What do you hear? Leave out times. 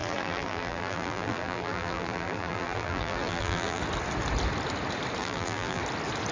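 A creek rushing steadily.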